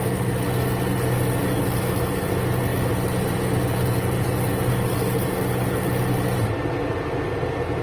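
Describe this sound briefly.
Steady machine hum from the monochromator and light-source setup of an EQE measurement bench.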